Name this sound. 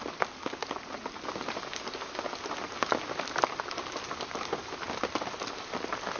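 rain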